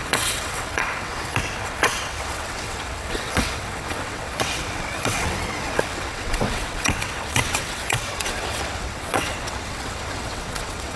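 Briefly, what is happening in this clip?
Axe blows on a thin wooden pole held upright.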